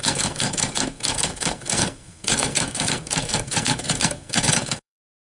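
Typewriter keys clacking in quick, uneven succession, with a brief pause about halfway through. The typing stops a little after four and a half seconds in.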